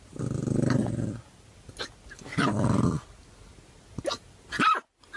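Puppy growling twice, each a low grumble of about a second, then several short high yips and a small bark near the end.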